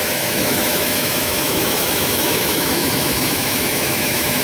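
Shakti S5 pressure washer running: its motor and pump hum steadily with a faint steady whine while the high-pressure water jet hisses and spatters on wet paving stones.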